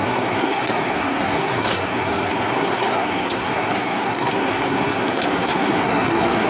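Steady hum of a car driving, heard from inside the cabin, with a few faint scattered clicks and taps.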